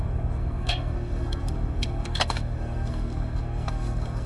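Steady low hum of an engine running, with a few light clicks and clatters from a frying pan on a camping spirit stove and a plastic food tub being handled.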